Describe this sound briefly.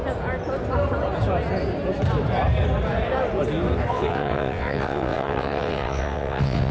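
Balls bouncing on a hardwood gym floor with indistinct players' voices and chatter, echoing in a large gymnasium.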